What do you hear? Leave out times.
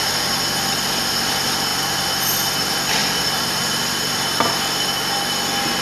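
Steady workshop machine hum with several steady tones. A few sharp metallic clicks come from a steel T-handle socket wrench being set on and turned on the oil pump cover bolts.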